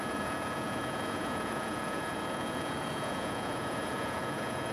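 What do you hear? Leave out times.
Tour helicopter in flight, heard from inside the cabin: a loud, steady rotor and engine din with several fixed whining tones over it.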